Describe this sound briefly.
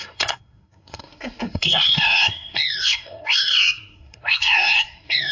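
Indian ringneck parakeet calling: a few rising-and-falling calls.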